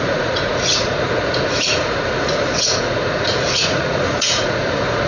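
Kitchen knife being honed on a sharpening steel: short metal-on-metal scraping strokes about once a second, five in all, the last the loudest.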